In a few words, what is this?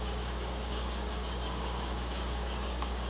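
hum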